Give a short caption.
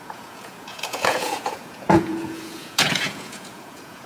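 Handling noise from a doll-sized serving cart and its lift-off tray being turned over and set down.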